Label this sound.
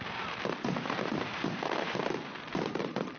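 fireworks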